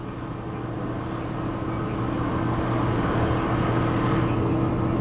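A motor vehicle running on the road with a steady hum, slowly getting louder.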